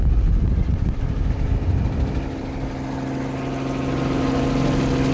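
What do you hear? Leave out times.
Helicopter in flight, its engine and rotor running with a steady hum of several held tones.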